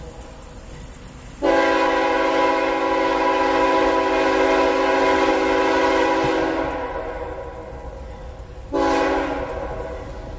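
CSX freight locomotive's air horn sounding a long blast of about five seconds, then a short blast a couple of seconds later, as in a grade-crossing horn signal, over the low rumble of the approaching train.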